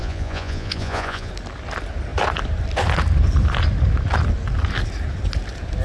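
Footsteps on stone paving, one step about every half second, over a steady low rumble.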